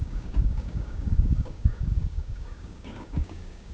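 Low, irregular thumping and rumble of handling noise and wind on a hand-held camera's microphone.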